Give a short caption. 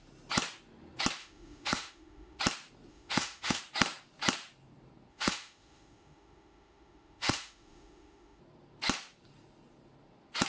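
G&G ARP9 2.0 airsoft electric gun (AEG) firing single semi-automatic shots, about fourteen in all. The shots are irregularly spaced.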